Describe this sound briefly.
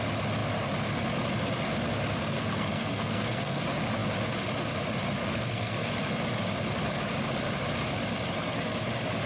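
Top Fuel dragster engines idling: supercharged, nitromethane-burning V8s running loud and steady.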